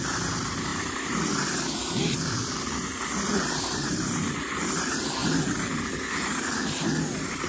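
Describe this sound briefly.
Upholstery tool of a hot-water extraction machine pulled across fabric.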